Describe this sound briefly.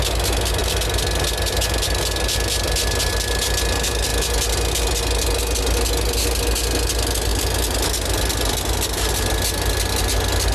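Freight train rolling past: steel wheels clicking and clattering over the rails over a steady low rumble.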